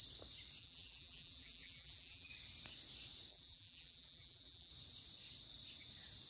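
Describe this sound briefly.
Steady, high-pitched insect chorus, shrilling without a break and swelling slightly in loudness now and then.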